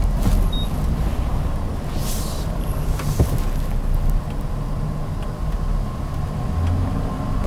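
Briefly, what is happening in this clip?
2023 Nissan Frontier PRO-4X's V6 engine running low and steady as the truck crawls a rocky, rooty off-road trail, with occasional knocks scattered through.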